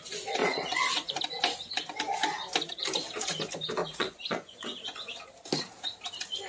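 Month-old village chicks (ayam kampung) peeping and giving soft clucks, over a scatter of sharp clicks from beaks pecking at the feeder.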